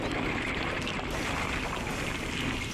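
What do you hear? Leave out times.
Wind buffeting the microphone and an Audax enduro mountain bike's tyres rolling fast through wet mud and standing water on a rainy downhill run.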